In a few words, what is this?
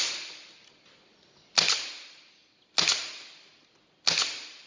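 pneumatic stapler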